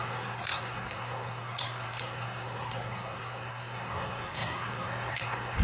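Sharp, scattered wet clicks and smacks, about eight over several seconds, from a mouth sucking and biting a lemon wedge and fingers handling it. Near the end a quick cluster of low thumps comes in.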